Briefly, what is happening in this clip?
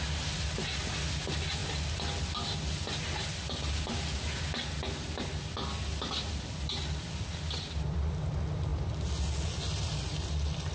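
Food sizzling as it fries in a pan while a spatula stirs it, scraping and clicking against the pan many times, with a steady low hum underneath.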